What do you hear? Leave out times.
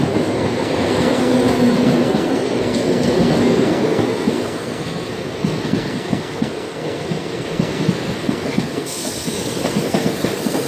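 Mumbai suburban electric local train running at speed, its wheels clattering rapidly over rail joints, with the rushing noise of another local train passing close alongside.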